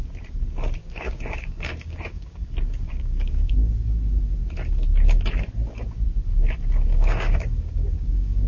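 Kittens and their calico mother scuffling on a cloth sheet and against a plastic bag: a run of short, irregular crinkling rustles and scratches over a low steady hum, with a longer rustle a little past the middle.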